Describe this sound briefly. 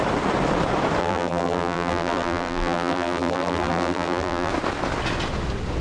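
Steady rain pouring down.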